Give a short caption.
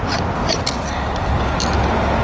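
Steel pry bars clinking and scraping against the pressed-steel wheel rim of a small 9x3.5-4 tire as the rim is levered out of the tire bead: a run of light metallic clinks at irregular intervals.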